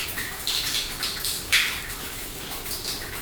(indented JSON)
{
  "title": "stolzembourg, old copper mine, water dripping",
  "date": "2011-08-09 22:57:00",
  "description": "Inside a side drift of the mine tunnel. Water running from a higher level, which was former the way up to the shaft tower.\nStolzemburg, alte Kupfermine, tropfendes Wasser\nIn einem Seitengang des Minentunnels. Wasser rinnt von einem höherem Bereich, der einst den Weg hinauf zum Schachtturm bildete.\nStolzembourg, ancienne mine de cuivre, eau qui goutte\nA l’intérieur d’une galerie latérale du tunnel de la mine. De l’eau coule depuis le haut dans ce qui était le chemin vers le puits.\nProject - Klangraum Our - topographic field recordings, sound objects and social ambiences",
  "latitude": "49.97",
  "longitude": "6.16",
  "altitude": "285",
  "timezone": "Europe/Luxembourg"
}